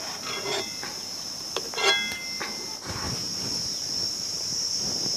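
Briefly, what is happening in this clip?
Steady high-pitched drone of insects shrilling.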